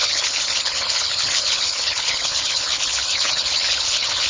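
Marinated pork and chicken pieces sizzling in hot oil in a nonstick wok, a steady hiss with a few small crackles, as the meat browns before the sauce is added.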